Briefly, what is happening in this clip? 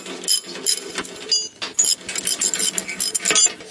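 Ratchet wrench clicking in quick runs as bolts are undone from a steel column bracket, mixed with metallic clinks of spanners and bolts.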